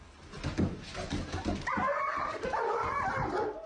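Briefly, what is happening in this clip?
A dog whining and yipping in two long, wavering stretches.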